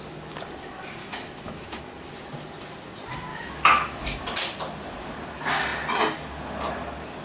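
Steel kitchen utensils being handled at a gas stove while tea is made: a few faint clicks, then a run of sharper clinks and clanks of pot and cups, the loudest about three and a half seconds in.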